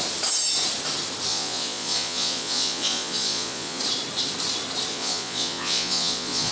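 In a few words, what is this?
food pouch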